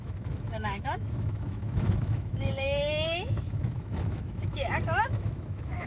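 Steady low rumble of a car on the move, heard from inside the cabin, with high-pitched voices speaking over it.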